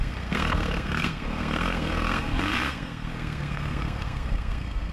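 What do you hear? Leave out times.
Yamaha dirt bike engine revving up and down as it is ridden over a rough dirt track, with repeated knocks and clatter from the bike over the bumpy ground.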